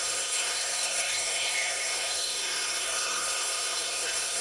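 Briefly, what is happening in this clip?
Evolution EVOSAW380 dry-cut metal chop saw, a 15-inch toothed blade driven through a gearbox, cutting through 3/16-inch steel angle with a loud, steady cutting noise laced with ringing tones.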